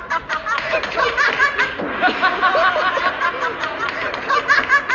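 Young men laughing hard together, a continuous run of short, repeated laughs with no words.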